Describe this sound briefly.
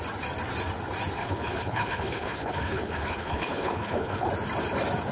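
TGM8KM diesel shunting locomotive's engine running steadily at low power as it moves a passenger coach slowly along the track: a low rumble with a few light clicks.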